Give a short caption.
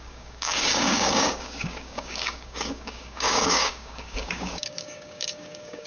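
Somen noodles being slurped in a few loud noisy draws.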